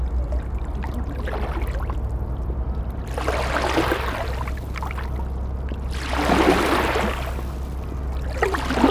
Namur, Belgique - The barge
A barge is passing on the Meuse river. This makes a lot of waves.